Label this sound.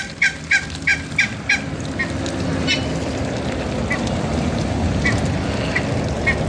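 goose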